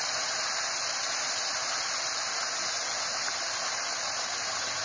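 Steady hiss of chopped spinach sizzling in a hot pan.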